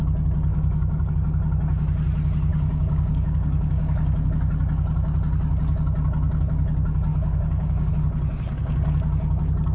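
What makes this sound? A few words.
boat engine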